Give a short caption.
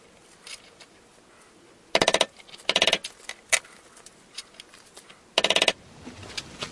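Metal file scraping across a copper ferrule held in a vise: six short runs of rapid, rasping strokes with pauses between them.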